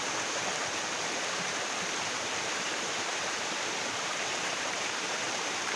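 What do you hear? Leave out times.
A small forest stream cascading over rocks in a low fall, a steady rush and splash of water.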